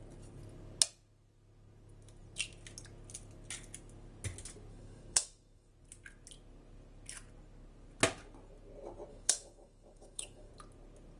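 Raw eggs being cracked open with a kitchen knife over a glass bowl: an irregular series of sharp clicks and taps as the blade strikes and breaks the shells.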